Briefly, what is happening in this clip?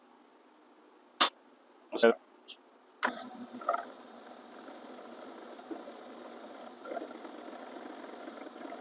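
A few sharp clicks and knocks.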